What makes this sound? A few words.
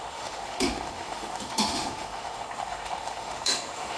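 cooking food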